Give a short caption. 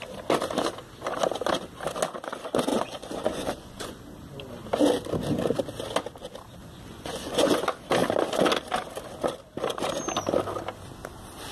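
Plastic toy armoured car being handled and turned over on its cardboard box: irregular clicks, scrapes and rattles in bursts, with quieter stretches between.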